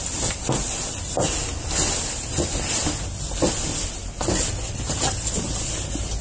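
Curtain fabric rustling as it is handled and pulled across a sewing machine table, with a series of soft, uneven knocks.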